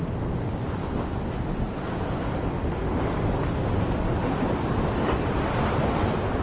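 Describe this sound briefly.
Waves washing and breaking over jetty rocks, with wind buffeting the microphone: a steady rushing noise that swells and eases without a break.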